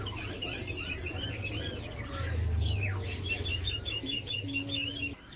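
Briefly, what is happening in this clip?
Several caged songbirds chirping and whistling over one another.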